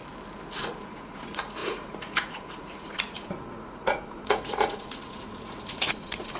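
Scattered light clicks and clatter from handling a plastic food container, packaging and utensils while rice cakes are laid onto the plates of a waffle maker.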